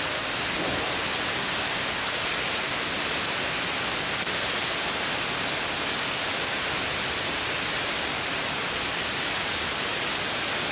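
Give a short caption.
Steady, even rushing noise.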